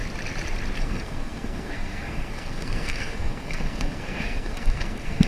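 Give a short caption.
Sea water sloshing and lapping against a kayak's hull, with scattered small knocks.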